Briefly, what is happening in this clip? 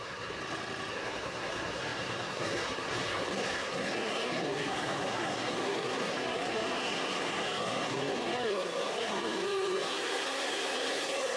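Yamaha YZF-R1 (RN22) crossplane inline-four engine accelerating hard through the gears, heard onboard over rushing wind.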